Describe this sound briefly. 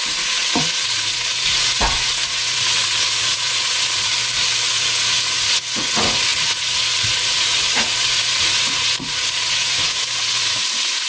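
Sliced onions and minced garlic sizzling in hot olive oil in a stainless steel pot, stirred with a silicone spatula that scrapes and knocks against the pot now and then.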